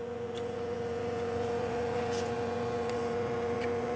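Steady electrical hum: an unchanging mid-pitched tone with a second, higher tone above it.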